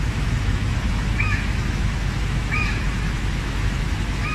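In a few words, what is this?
bird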